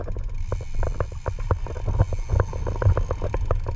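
Big-game fishing reel's drag clicker ticking rapidly as a hooked marlin pulls line off against the drag, about five or six ticks a second, over a low steady rumble.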